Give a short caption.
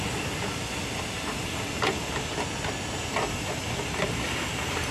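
Steady hiss of background noise with scattered light clicks and knocks.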